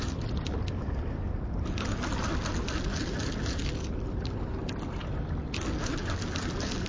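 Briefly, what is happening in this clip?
Steady rush of wind on the microphone and swift river current, with a dense run of fast, faint ticks over it.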